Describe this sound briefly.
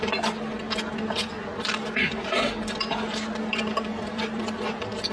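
Close-up eating sounds: chewing and lip smacks over a mouthful of rice.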